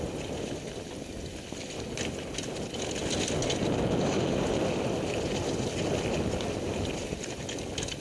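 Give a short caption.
Mountain bike riding on singletrack, heard from a helmet-mounted camera: a steady rushing noise of tyres rolling on dirt and wind on the microphone.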